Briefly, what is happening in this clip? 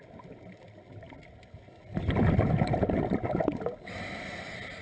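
A scuba diver breathing underwater through a regulator.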